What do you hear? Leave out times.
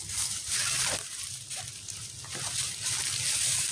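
Nylon tent fabric rustling and flapping as it is handled, in several loud bursts.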